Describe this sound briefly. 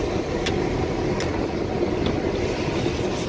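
Freight train's hopper and tank cars rolling across a wet road crossing, a steady rumble mixed with tyre hiss from traffic on the rain-soaked road, heard from inside a car.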